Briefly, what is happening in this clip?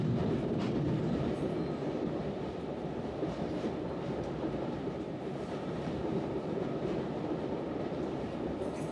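Interior ride noise of an NJ Transit Multilevel II passenger coach running at speed.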